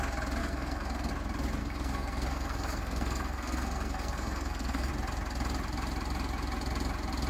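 Forklift engine idling steadily.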